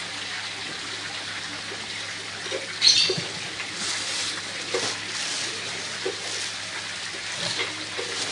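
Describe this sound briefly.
Soupy noodle broth simmering in a wok, a steady bubbling hiss with scattered small pops and clicks.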